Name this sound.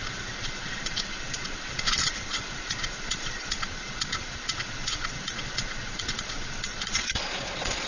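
soldering work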